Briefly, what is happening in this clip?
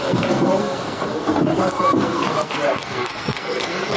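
Indistinct, overlapping voices and shouts of hockey spectators and players during play.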